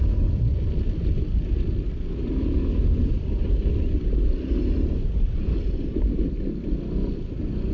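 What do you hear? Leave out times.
Aprilia SR 150 scooter's single-cylinder engine running under way on a rough dirt track, its pitch rising and falling as the throttle is opened and eased, over a heavy, continuous low rumble.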